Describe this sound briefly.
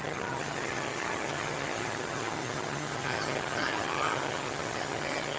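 A steady rushing noise fills a large indoor practice hall.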